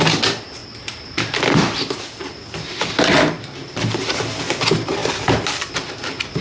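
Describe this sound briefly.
Cardboard shipping box being opened by hand: packing tape slit with scissors and the flaps pulled open, a run of irregular rustles, scrapes and rips.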